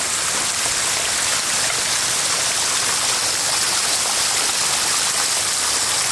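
Floodwater pouring over the broken edge of a road and running across the mud: a steady rush of water. A sharp knock sounds right at the start.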